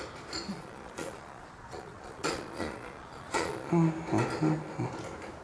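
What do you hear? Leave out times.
Scattered light clicks and taps of steel brake line being handled and worked in a small hand tube bender.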